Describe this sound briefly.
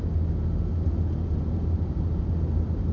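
Diesel engine of a MAN LE280B 4x4 truck running steadily under way, a constant low drone.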